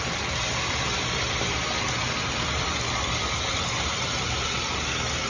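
Bathtub faucet running steadily, water pouring into the tub and churning up foaming bath soak.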